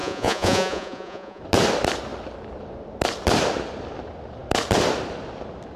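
A 36-shot, 20 mm consumer fireworks battery (Fonti Pirotecnica Super Bomb) firing at an unhurried pace, one shot about every second and a half. Each shot is a sharp launch report followed within a fraction of a second by the bang of the aerial break, trailing off in a crackling fizz.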